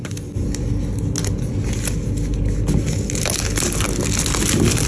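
Clear plastic shrink-wrap being torn open by its pull-tab and peeled off a cardboard box: thin plastic crinkling with small clicks and rustles, busier in the last couple of seconds.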